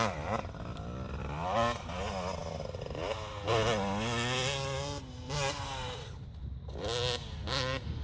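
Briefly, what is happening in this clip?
Motocross dirt bike engines revving around a track, their pitch repeatedly climbing and dropping off.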